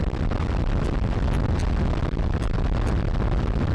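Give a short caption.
Honda CBR125R's single-cylinder 125 cc four-stroke engine at road speed under heavy wind rush on the camera microphone, loud and saturated.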